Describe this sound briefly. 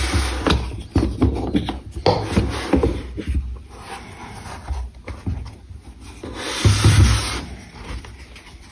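Gloved hands handling a watch box's foam insert and plastic tray: intermittent rubbing and scraping.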